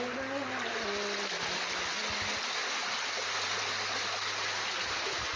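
Steady flowing water of a rain-filled stream running past a fishing net. A wavering low tone sounds over it for roughly the first two seconds.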